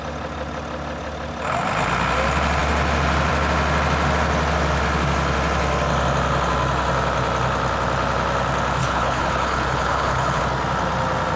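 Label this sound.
forklift engine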